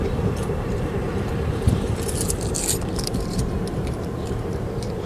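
Diesel switcher locomotive moving slowly with a cut of covered hopper cars, its engine a low steady rumble. A cluster of light metallic clicks and rattles from the moving cars comes about two to three and a half seconds in.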